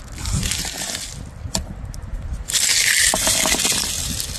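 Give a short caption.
Cleaver chopping food on a wooden cutting board.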